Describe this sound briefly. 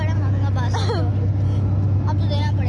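Car interior noise at motorway speed: a steady low drone from engine and road, with children's voices calling out over it again and again.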